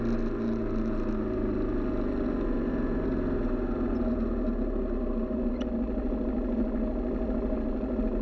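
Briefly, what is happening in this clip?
Sport motorcycle's engine running steadily under way.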